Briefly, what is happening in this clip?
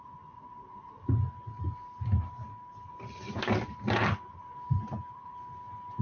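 A faint steady tone, held at one pitch over a video-call audio line.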